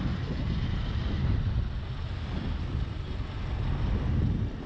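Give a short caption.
Riding noise on a moving motorcycle: wind rushing over the camera microphone.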